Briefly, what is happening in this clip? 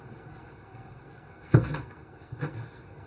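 Sharp knocks of a kitchen knife and the sandwich being handled on a wooden cutting board, five in all.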